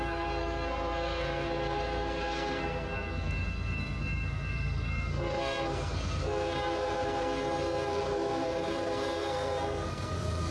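A Canadian Pacific freight diesel locomotive's air horn sounds a grade-crossing signal: a long blast, a short one, then a final long one, over the rumble of the approaching train. Near the end the lead locomotives pass close by with a heavy diesel rumble.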